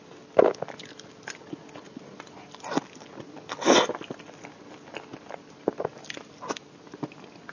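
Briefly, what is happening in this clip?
Close-miked eating of a soft, creamy layered dessert with cookie crumbs: wet chewing and mouth sounds broken by sharp clicks at irregular intervals.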